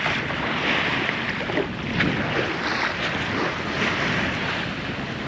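Sailboat under way: water rushing along the hull and wake, with wind buffeting the microphone in uneven gusts.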